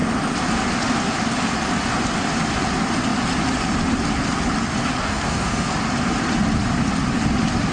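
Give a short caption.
Heavy rain falling steadily, a dense even hiss.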